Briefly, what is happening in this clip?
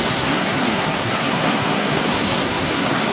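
River rapids rushing steadily below a dam spillway, the river running high and fast.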